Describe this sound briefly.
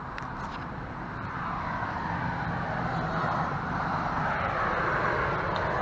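A passing vehicle.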